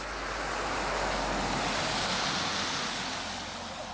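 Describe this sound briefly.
A vehicle passing on a wet, slushy road.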